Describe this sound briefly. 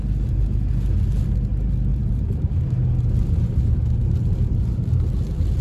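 Steady in-cabin road noise from a lifted vehicle driving on a wet road: a low engine and drivetrain hum with tyre hiss.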